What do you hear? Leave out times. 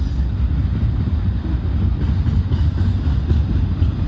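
Double-stack intermodal freight cars rolling past with a steady low rumble.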